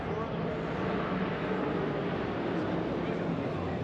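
Steady crowd chatter: many voices blended into a continuous hubbub, with no single sound standing out.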